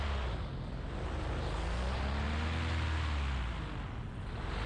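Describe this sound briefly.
Paramotor engine and propeller running in flight, its pitch repeatedly rising and falling, under heavy wind noise on the helmet microphone.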